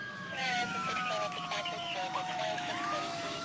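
Police car siren sounding a slow wail, its pitch sinking over the first three seconds and climbing again near the end.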